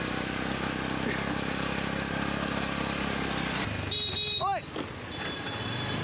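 Motor scooter engine running at close range in street traffic, with a steady hum. About four seconds in, a short, louder pitched sound cuts through.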